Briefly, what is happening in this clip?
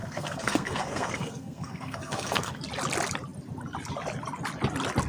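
Soft trickling and sloshing of shallow water.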